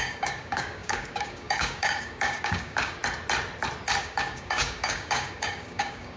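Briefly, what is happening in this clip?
Plastic meat-separator masher mashing avocado in a glass prep bowl.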